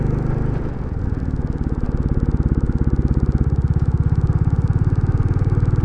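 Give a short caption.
Royal Enfield Classic 350's single-cylinder engine running steadily as the motorcycle cruises along, heard from the rider's helmet.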